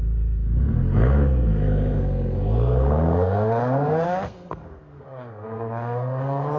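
Subaru F-series (FA/FB) flat-four engine with an equal-length header, running steadily and then revving up, with a quick blip and then two long climbs in pitch. Each climb drops off sharply. Its note is smooth and flat, without the uneven boxer rumble.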